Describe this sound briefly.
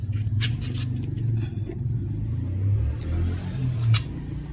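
Scattered metallic clicks and scrapes as a wrench works the oil drain bolt under a small motorcycle engine.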